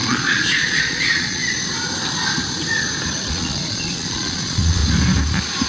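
Outdoor ambience: a steady high insect drone with scattered short bird-like chirps, one rising chirp near the end. A low rumble about four and a half seconds in lasts under a second.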